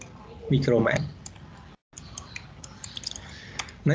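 Scattered light computer clicks, sharp and irregular, with a brief spoken sound about a second in.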